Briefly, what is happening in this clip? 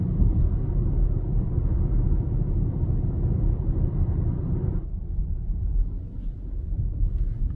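Car driving, a steady low rumble of engine and road noise.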